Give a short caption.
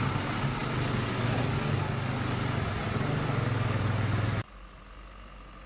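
Truck engine running in three joined clips that cut abruptly.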